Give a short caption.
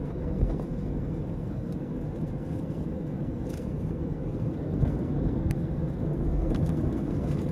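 Airbus A319 cabin while taxiing: a steady jet engine hum at low thrust, with a few short knocks and rattles scattered through it.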